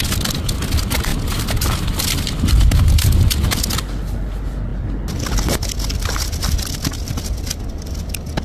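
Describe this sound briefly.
Scattered clicks, scrapes and rustles of large paper and card sheets being handled and cut, over a low rumble.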